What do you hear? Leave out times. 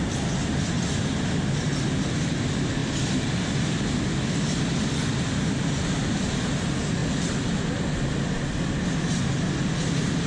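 A freight train's covered wagons passing close by at speed: a steady, loud rumble of steel wheels on the rails, with scattered clicks.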